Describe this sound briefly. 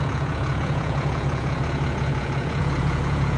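Diesel engine of a 2002 International patch truck idling steadily.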